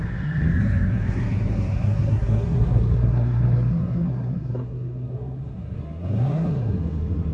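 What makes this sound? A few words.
car engine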